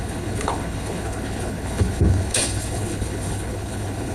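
Steady low hum of a small kitchen, with a dull thump about two seconds in followed by a short sharp click.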